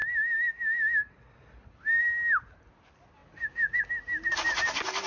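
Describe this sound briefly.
Trilled whistle calls of the kind used to bring racing pigeons down to the loft, in repeated warbling phrases with pauses between.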